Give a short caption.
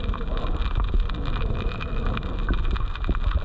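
Muffled underwater rumble and water movement picked up by a camera in a waterproof housing, with the steady whine of a distant boat motor carried through the water.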